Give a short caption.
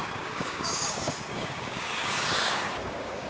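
Wind buffeting the microphone on a moving bicycle, with road noise.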